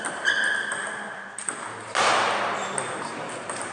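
Table tennis rally: the light clicks of a celluloid ping-pong ball on bats and table, with a long high squeak early on and one loud sharp hit about two seconds in that rings on in the hall.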